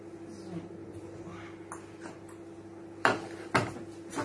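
Plastic measuring jug set down on a kitchen counter: two sharp knocks about half a second apart, a little over three seconds in, then a lighter knock near the end. A steady low hum runs underneath.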